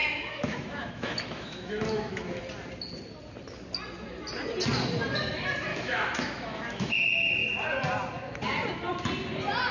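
Basketballs bouncing on a hardwood gym floor, mixed with shouting voices, in an echoing hall. A brief high-pitched squeal comes about three-quarters of the way through.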